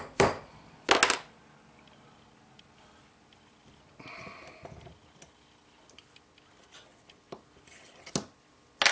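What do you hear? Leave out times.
Small hammer tapping the steel stake of a clockmaker's staking tool, driving a bent arbor out of a clock wheel.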